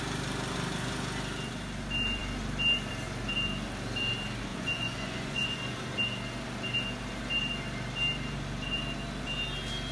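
Nissan forklift reversing, its backup alarm sounding a steady single-pitch beep about one and a half times a second over the running engine. The beeping starts about two seconds in and stops near the end.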